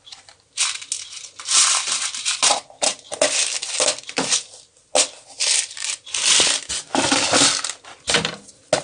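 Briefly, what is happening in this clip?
Clear plastic bags and a plastic bead box being handled.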